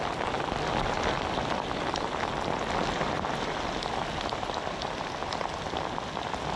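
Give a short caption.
Rain falling steadily on a river's surface, an even pattering hiss.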